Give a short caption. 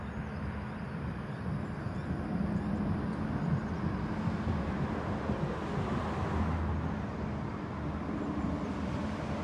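Street traffic with a steady low hum.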